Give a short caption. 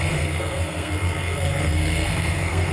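A car's engine at full throttle accelerating down a drag strip, its pitch climbing and dropping back at each gear change.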